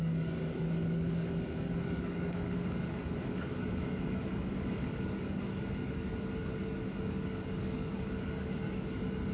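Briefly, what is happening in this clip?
Cabin noise inside a Boeing 737-800 while taxiing, its CFM56-7B jet engines running near idle. A steady low hum carries a faint high whine and a faint middle tone that drifts slightly up and back down, with no takeoff surge.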